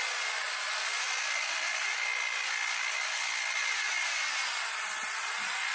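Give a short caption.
Titan long-reach hedge trimmer running and cutting a privet hedge: it starts abruptly, runs with a steady whine whose pitch dips and rises as the blades bite into the hedge.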